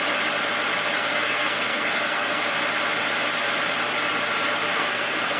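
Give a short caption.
Metal lathe running at 460 RPM with a carbide insert taking a hand-fed turning cut on a steel spur gear, a steady machine hum with many overtones.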